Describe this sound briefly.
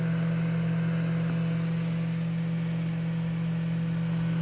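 Steady electrical hum from a homemade forced-air incubator running.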